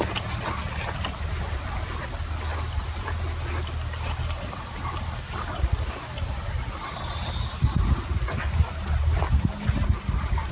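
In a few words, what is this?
cricket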